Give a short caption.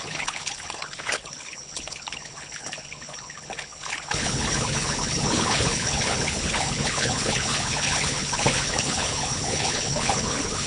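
Hands splashing and swishing peeled bamboo shoots in a pot of water, with trickling in uneven bursts.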